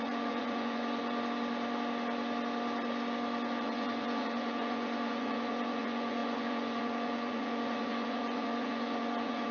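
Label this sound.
lathe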